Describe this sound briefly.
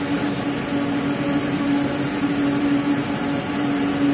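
Compact ring spinning frame running in a spinning mill: a loud, steady mechanical hum with a strong constant low tone and a whirring hiss above it.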